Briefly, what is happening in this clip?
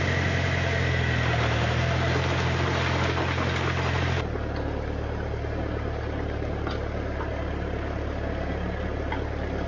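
International B414 tractor's diesel engine running steadily, running on used cooking oil instead of diesel, while pulling a rear blade that scrapes along a gravel track.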